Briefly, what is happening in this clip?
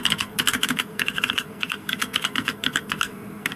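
Mechanical keyboard keys being pressed in quick runs.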